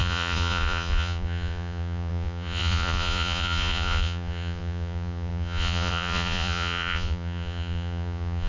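A person snoring in their sleep, one long snore about every three seconds, with a low pitched rumble rising in each breath.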